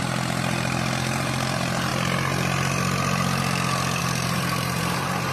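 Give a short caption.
Tractor engine running steadily under load as the tractor ploughs through deep mud on iron cage wheels. It grows gradually louder as it draws closer.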